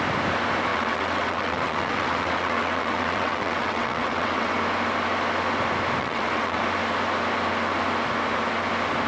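Steady mechanical hum and whir of a locomotive-hauled passenger train standing at the platform, with a low, even drone underneath.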